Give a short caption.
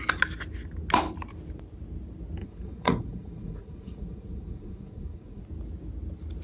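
Hands handling small plastic craft items and packaging: scattered light clicks and rustles.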